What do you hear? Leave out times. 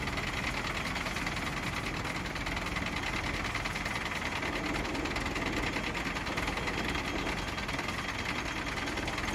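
A diesel engine running steadily, with a faint steady high whine over it, while a forklift is lifted and lowered by crane.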